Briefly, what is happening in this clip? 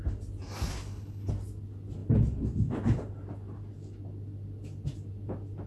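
Kitchen handling sounds off-mic: scattered knocks and clunks of cupboards and dishes as food is fetched.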